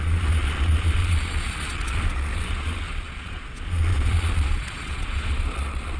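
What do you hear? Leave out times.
Wind buffeting a GoPro's microphone during a downhill run on snow.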